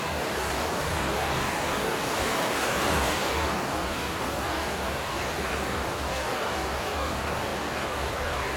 頭城鎮港口里, Yilan County - Sound of the waves
Hot weather, In the beach, Sound of the waves, There are boats on the distant sea
Zoom H6 MS+ Rode NT4
Toucheng Township, Yilan County, Taiwan